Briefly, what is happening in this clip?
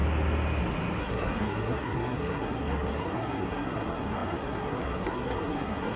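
Skateboard wheels rolling over paving stones.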